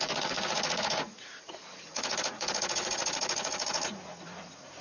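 A hammer tapping a socket to drive a new slip ring down onto an alternator's rotor shaft: two runs of quick metallic taps, more than ten a second, with a pause of about a second between them.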